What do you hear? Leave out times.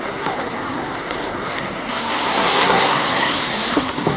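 Kayak paddle dipping into calm sea water with small splashes and drips over a steady wash of water.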